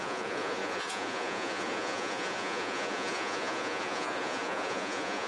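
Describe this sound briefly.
Warner & Swasey 4A turret lathe running under power, a steady mechanical running noise with a faint steady whine. A few brief clicks and knocks come as the carriage levers are worked.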